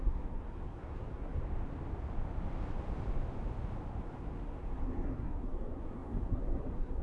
Staten Island South Beach Ambiance (facing land)
Ambiance of Staten Island's South Beach, with device facing the land and a distance boulevard (Father Capodanno Boulevard). The Atlantic Ocean sprawls behind the recording device. Fades off as an incoming plane nears (South Beach falls under Newark airspace).
Edited to remove wind noise.
Recored on 01/07/2021 with an H4n.
distant, NYC, laps, lapping, ambiance, Staten, ocean, distance, Atlantic, field-recording, beach, Island, South, waves, street, boulevard